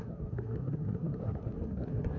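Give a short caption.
LEGO model train of an EMD E8 locomotive running on plastic LEGO track, heard close up: a steady rumble of the motor and wheels with a constant patter of clicks.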